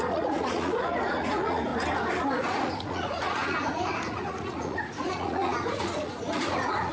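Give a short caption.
Indistinct chatter of several people's voices in a busy restaurant, overlapping with no single clear speaker.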